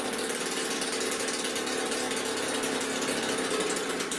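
Malaguti Centro's Minarelli two-stroke engine running at raised revs with a steady, fast, loud buzz, freshly repaired after a piston seizure, with its exhaust leaking at the manifold seam. Right at the end the revs fall away and the engine settles much quieter.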